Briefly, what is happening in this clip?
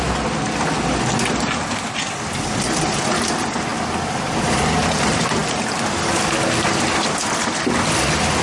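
Chevy 4x4 engine running and rising and falling as the truck crawls along a muddy track, with tyres splashing and squelching through puddles.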